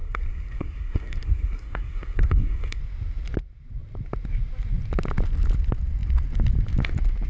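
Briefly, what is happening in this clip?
Wind buffeting a body-worn action camera's microphone, with a busy clatter of knocks and clicks from harness hardware and the metal jump platform as the bungee jumper is pulled back on board and climbs onto the grating.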